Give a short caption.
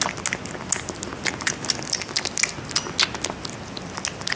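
Six-week-old kitten eating wet kitten food from a saucer: rapid small wet chewing and smacking clicks that come in irregular bursts, with short pauses between them.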